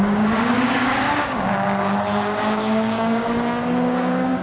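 Drag-strip cars accelerating hard away from the start line. The engine pitch climbs, drops as it shifts up about one and a half seconds in, climbs again, and drops at another upshift near the end.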